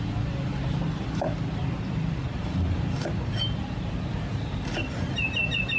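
A knife cutting limes on a wooden chopping board, giving a few sharp knocks, the loudest about a second in. Near the end a bird calls with a fast run of short, high chirps, over a steady low background noise.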